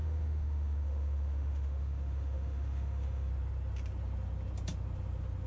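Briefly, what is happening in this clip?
Cessna 180's six-cylinder piston engine and propeller running steadily during taxi, heard from inside the cabin.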